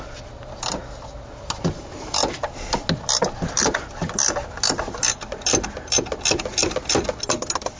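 Ratcheting 15 mm wrench clicking as it backs out a freshly loosened upper engine-mount bolt. A few single clicks come first, then a steady run of about three or four clicks a second from about one and a half seconds in until near the end.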